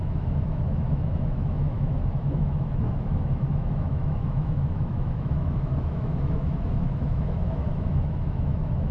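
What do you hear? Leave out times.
Sunrise Izumo sleeper train, a 285-series electric multiple unit, running at speed, heard from inside the car: a steady low rumble of wheels on the rails.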